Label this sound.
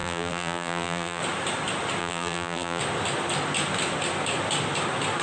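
dough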